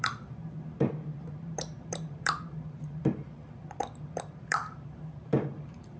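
Metal tools clicking and clinking on the bolts of a refrigeration filter drier housing's cover flange: socket ratchet and wrench working the bolts, with a few heavier knocks about every two seconds. A steady low hum runs underneath.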